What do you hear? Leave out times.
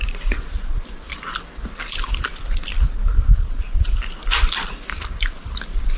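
Chewing with irregular soft clicks and mouth smacks: someone eating the cooked white pumpkin.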